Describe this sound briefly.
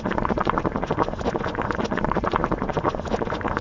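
Water boiling: a steady, dense bubbling that holds at an even level throughout.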